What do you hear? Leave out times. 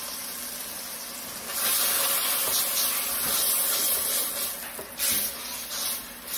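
A spatula knocks in a quick run of about six strokes against a plastic container and saucepan as tomato extract is scooped out.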